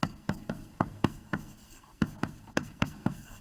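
Chalk writing on a blackboard: about eleven short, sharp taps of the chalk strokes in two quick runs, with a brief pause near the middle.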